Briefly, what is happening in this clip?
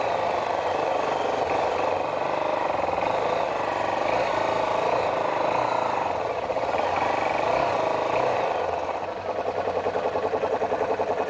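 Motorcycle engine running while riding through city traffic, with the noise of surrounding cars and wind.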